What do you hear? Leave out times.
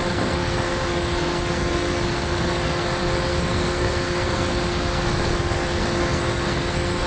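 Bixler 2 RC plane's electric pusher motor and propeller running at a steady, unchanging pitch, heard from the onboard camera, with a steady rush of wind noise.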